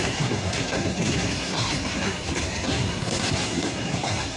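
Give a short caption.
ChS4 electric locomotive and its passenger coaches rolling past, wheels clacking over rail joints over a continuous rumble.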